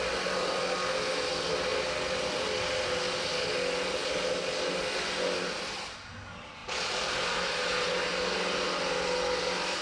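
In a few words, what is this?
machine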